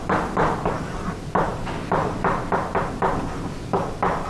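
Chalk writing on a blackboard: an uneven run of short, sharp taps and scrapes, about a dozen in a few seconds, as each stroke of an equation is put down.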